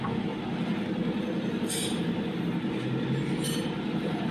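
Steady low mechanical rumble of a machine running, with two short hissing sounds, about two seconds in and again over a second later.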